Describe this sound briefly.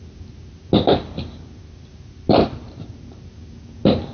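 Plastic markers being flipped and landing on a hard surface.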